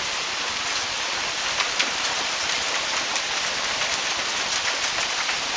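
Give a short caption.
Hail falling heavily: a dense, steady patter of hailstones striking the ground and nearby surfaces, full of small sharp ticks.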